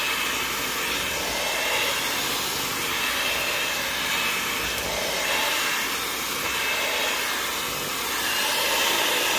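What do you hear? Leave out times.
Electric mixer running steadily.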